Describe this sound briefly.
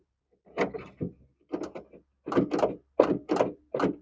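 Honda Ridgeline tailgate latch and its linkage rods being worked over and over.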